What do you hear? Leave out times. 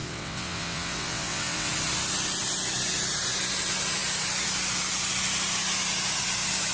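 Hot water pressure washer running steadily: a low machine drone under the loud hiss of the high-pressure spray jet striking a concrete floor.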